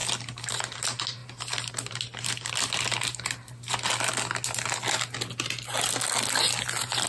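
Packaging crinkling and rustling in irregular bursts as it is handled, over a faint steady low hum.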